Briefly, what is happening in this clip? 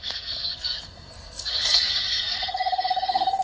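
Birds calling, likely a recorded bird clip.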